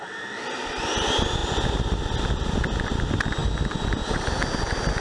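Electric ducted fans of a Freewing MiG-29 RC model jet spooling up from silence. A whine rises about half a second in and settles into a steady high tone at high power, over a loud low rumble of wind and the tarmac heard on the onboard camera during the takeoff roll.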